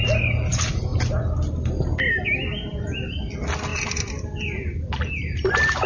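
Small birds chirping and singing, faint, with a few sharp clicks.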